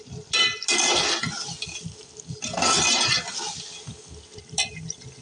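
Metal slotted spoon clinking and scraping against a metal cooking pot while stirring pieces of meat: a sharp clink just over half a second in, scraping strokes around one and three seconds in, and another clink near the end.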